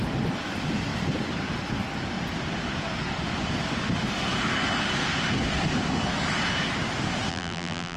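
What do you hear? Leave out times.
Jet engines of an Airbus A330-343 airliner, Rolls-Royce Trent 700 turbofans, running with a steady rush as the aircraft taxis and turns on the runway.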